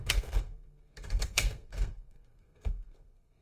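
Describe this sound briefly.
Smith-Corona Silent-Super manual typewriter being typed on: runs of quick keystrokes.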